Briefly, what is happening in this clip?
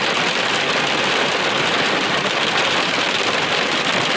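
Steady rain falling on a surface, an even, unbroken hiss of many drops with no let-up.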